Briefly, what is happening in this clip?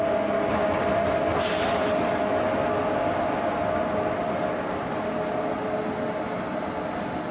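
Electric passenger train pulling out of the station: a traction-motor whine climbs steadily in pitch as it speeds up over the rumble of the wheels.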